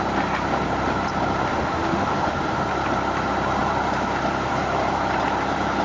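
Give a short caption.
Miniature railway diesel locomotive's engine running steadily as it hauls the train along, heard from right behind it. The drone holds an even level.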